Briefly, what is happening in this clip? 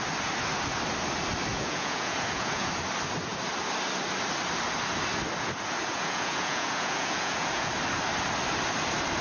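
Water gushing at high pressure from a sheared fire hydrant.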